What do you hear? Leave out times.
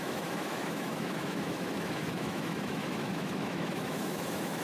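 Large brush-pile bonfire burning: a steady rushing noise of the flames.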